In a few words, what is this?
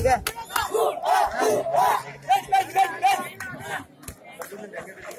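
crowd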